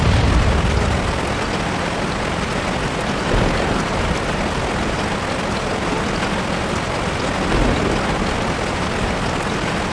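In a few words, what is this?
background noise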